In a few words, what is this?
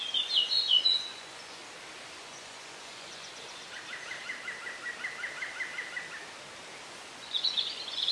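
songbird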